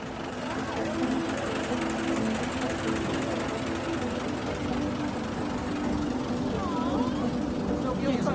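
Engine of a vintage Rolls-Royce running steadily, a low even rumble with a rapid, regular firing beat, with faint voices over it.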